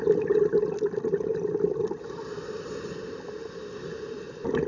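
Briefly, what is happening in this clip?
Scuba regulator breathing underwater.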